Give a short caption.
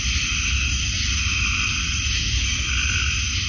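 Summer night chorus of frogs calling together: a dense, steady chorus with a slight pulsing, over a low rumble.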